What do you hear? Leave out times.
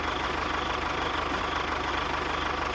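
A small motor running steadily with a constant hum.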